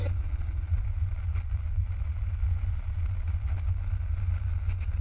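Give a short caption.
Deep, steady earthquake rumble with scattered small knocks and rattles.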